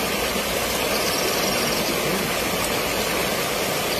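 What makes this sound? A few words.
river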